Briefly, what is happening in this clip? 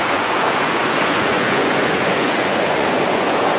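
Ocean surf breaking and washing on the shore, swelling and fading in about five surges.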